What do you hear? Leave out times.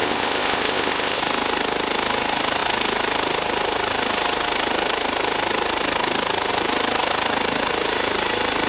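Airbus H135 P3 helicopter, with twin Pratt & Whitney PW206B3 turboshaft engines, running steadily on the ground before take-off. The rotor noise is even and a thin high turbine whine sits over it.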